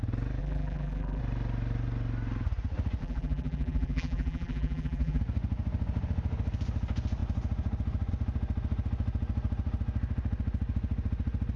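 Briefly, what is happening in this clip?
Quad bike (ATV) engine running steadily at low revs.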